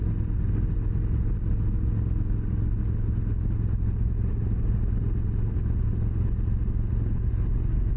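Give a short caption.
Yamaha V Star 1300's V-twin engine running steadily while cruising at road speed, its note drifting only slightly up and down.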